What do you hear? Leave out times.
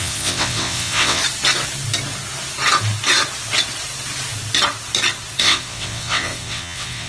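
Tamarind water poured into a hot kadai of frying onion-tomato masala and spice powders makes a loud sizzle that fades slowly.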